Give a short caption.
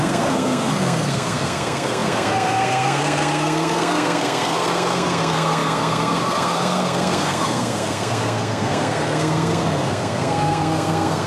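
Big lifted diesel mud trucks running through a mud pit, their engines revving up and down in steps, with a high whistle rising and falling above them.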